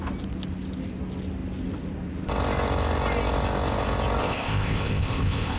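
A low steady engine hum. About two and a half seconds in it cuts to a louder, steady pitched machine noise from a power tool working on metal. About two seconds later that gives way to a boat engine with wind and rushing water.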